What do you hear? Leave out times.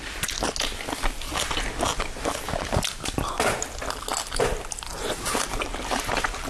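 Close-miked eating of dumplings: crunchy bites and wet chewing, heard as many small sharp clicks and smacks throughout.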